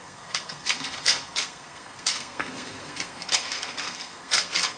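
3D-printed planetary gear set with gear bearings turned by hand, its plastic gear teeth meshing in irregular light clicks and rattles in several short bursts.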